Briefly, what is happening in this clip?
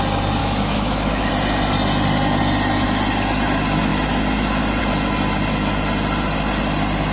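Kubota Neostar B2441 mini tractor's three-cylinder diesel engine running steadily under load, driving a 20-blade rotary tiller through flooded paddy mud for puddling.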